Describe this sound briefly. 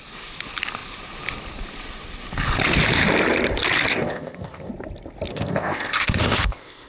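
Breaking surf crashing over a sea kayak.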